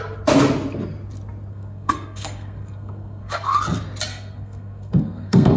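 A spoon knocking and scraping against an open tin can while tomato soup is emptied out of it: scattered clinks, then a quick flurry of scraping knocks near the end, the loudest part.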